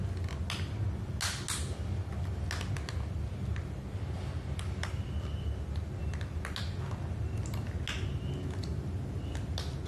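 A clear silicone sleeve being stretched and worked onto a plastic remote control by hand: scattered sharp clicks and taps as the silicone snaps and the fingers handle the hard plastic, over a steady low hum.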